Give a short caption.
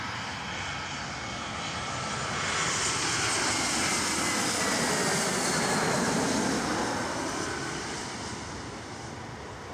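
Spirit Airlines Airbus A320-200 jet passing low overhead on final approach.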